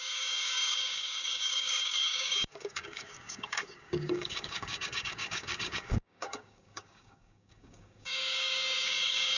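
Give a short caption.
A power tool machining a small metal part in several runs.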